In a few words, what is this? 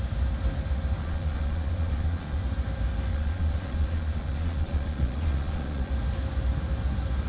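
freight train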